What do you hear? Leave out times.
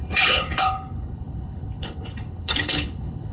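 Metal clinking and clanking as the rusty old exhaust is pried off its rubber hangers.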